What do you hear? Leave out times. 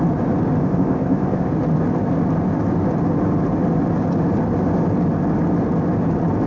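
Steady cabin roar of an Airbus A320-214 in cruise flight.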